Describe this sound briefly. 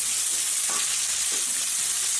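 Chopped hogweed stems, lettuce and spring onion sizzling in a hot frying pan.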